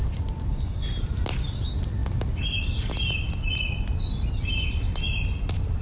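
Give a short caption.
Small birds chirping and singing on and off throughout over a steady low background rumble, with a few sharp clicks of small utensils.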